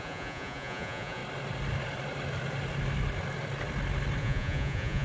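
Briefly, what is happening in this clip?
Chevrolet Duramax 6.6-litre V8 turbodiesel idling steadily.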